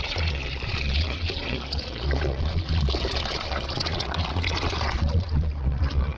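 A thick white liquid pouring in a steady stream from a jug into a pot of steaming hot water, with a splashing, trickling sound.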